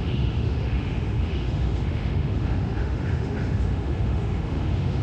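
Outdoor ambience: a steady low rumble with faint bird calls over it, including a quick run of four short notes about two seconds in.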